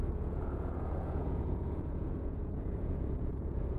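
Motorcycle engine running at a steady cruising speed, a constant low drone mixed with road and wind noise, as heard from on the moving bike.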